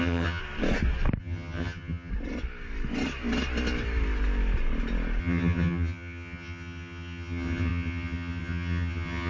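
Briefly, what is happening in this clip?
Dirt bike engines, a Yamaha YZ125 and a Gas Gas 250, revving up and down again and again over trail moguls. The engine pitch keeps rising and falling, with rattling and clatter from the bike over the bumps.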